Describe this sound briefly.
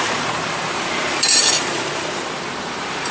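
Utensils clinking and clattering against dishes.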